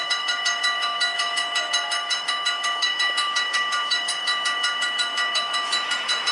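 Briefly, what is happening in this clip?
Mechanical bells of a Dutch AHOB level crossing ringing continuously with rapid, even strikes, several clear ringing tones sounding together, the warning that the crossing is closed for an approaching train.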